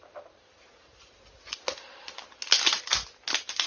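Foil booster-pack wrapper crinkling and starting to be torn open by hand: near silence at first, then a run of sharp crackles from a little under two seconds in, growing denser and louder toward the end.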